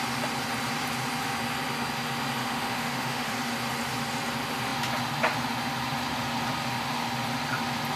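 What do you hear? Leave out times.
Battered Oreo cookies sizzling steadily in a deep fryer's hot oil, over a low steady hum. A few sharp taps stand out.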